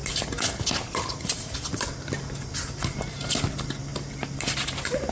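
Pickleball rally: paddles striking the hard plastic ball in sharp pops, about a dozen at irregular spacing, with fainter taps between them.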